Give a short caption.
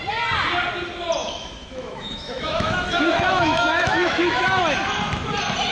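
A basketball bouncing on a hardwood gym court during play, with players' and spectators' voices and calls echoing in a large gym.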